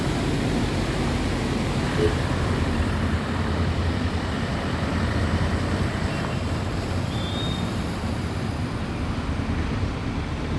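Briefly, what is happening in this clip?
Steady low rumble of road traffic and vehicle engines, with a brief high-pitched tone late on.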